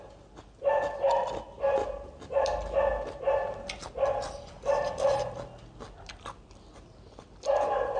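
A dog barking repeatedly, roughly one bark every half-second to second, with a pause of about two seconds after five and a half seconds in, then barking again near the end.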